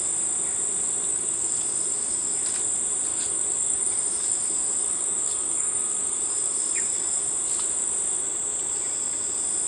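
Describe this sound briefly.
Jungle insect chorus: a steady high-pitched buzz.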